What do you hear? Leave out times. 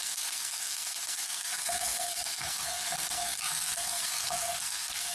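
Carrot slices and peas frying in butter in a pan: a faint, steady sizzle with scattered small crackles.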